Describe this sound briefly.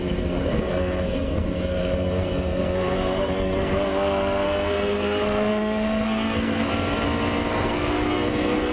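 Classic racing car's engine heard from inside the cockpit at full throttle on track, its revs rising and falling several times through the corners, with steady road and wind noise underneath.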